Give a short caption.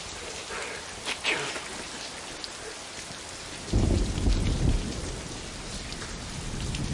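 Steady rain falling.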